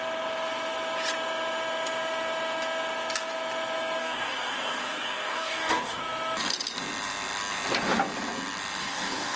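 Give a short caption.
Workshop power tools in turn: a hydraulic press running with a steady hum and a few sharp clicks.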